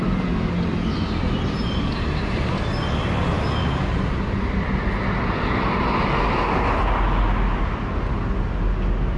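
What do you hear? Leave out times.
Road traffic on a city street: vehicles passing along the road over a steady low rumble.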